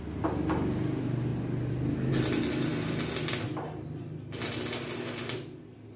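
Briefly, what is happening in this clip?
Electric arc welding.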